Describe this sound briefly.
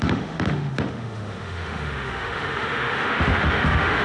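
Aerial fireworks going off.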